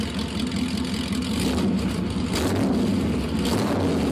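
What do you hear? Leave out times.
383 stroker V8 idling through a 3-inch headers-back exhaust with Dynomax Ultra Flo stainless steel mufflers and dual tips, a steady pulsing idle.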